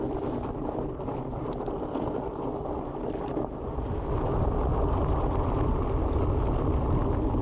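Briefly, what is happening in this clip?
Fat-bike tyres rolling on a dirt trail with a steady droning hum, mixed with wind rushing over the microphone.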